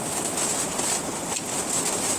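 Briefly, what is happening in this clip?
Strong gusty wind buffeting a one-touch octagon tent, the fabric shaking and snapping with quick crackles throughout.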